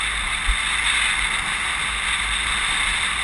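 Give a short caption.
Steady rush of wind buffeting a bicycle-mounted camera's microphone, with road and traffic noise from riding along a street among cars and trucks.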